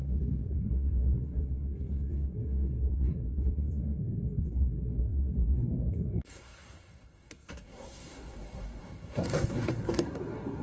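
Steady low rumble of a passenger train running, heard from inside the carriage. About six and a half seconds in it cuts to much quieter station sound with a few clicks, and louder train noise returns near the end.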